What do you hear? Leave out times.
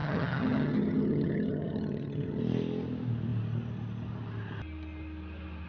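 Road traffic passing close by: a truck's engine and motorcycle engines rising and falling in pitch as they go past.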